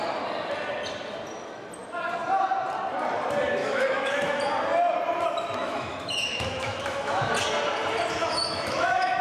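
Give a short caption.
A handball bounced on a wooden sports-hall court.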